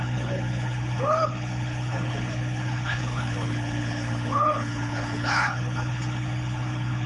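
Diesel engine of a Komatsu mini excavator running steadily, holding its boom while an engine hangs from the bucket on chains. Three short high calls rise and fall over it, about one and a half seconds in and twice near the end.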